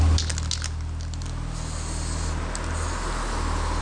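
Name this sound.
spray can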